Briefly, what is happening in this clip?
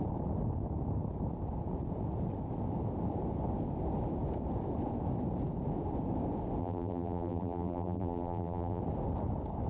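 Strong wind roaring over the microphone on an exposed snowy fellside, a steady low rumble with no let-up.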